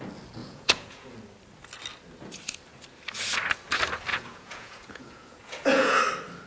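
Sheets of paper being handled and slid across a desk, rustling in short irregular bursts, the loudest near the end, with a single sharp knock about a second in.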